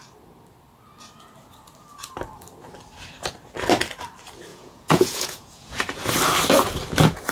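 Close-up handling of phone packaging: light clicks and taps as a coiled USB cable is set into a cardboard box tray, with one sharp click about three and a half seconds in. Then two stretches of rustling and crinkling packaging in the second half.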